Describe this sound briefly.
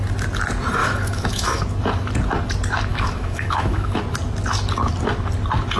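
Close-miked eating of small raw sea snails picked out by hand: many short wet mouth clicks, bites and chewing in an irregular run, over a steady low hum.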